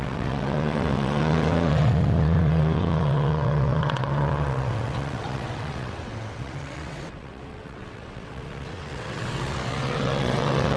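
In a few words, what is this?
car exhaust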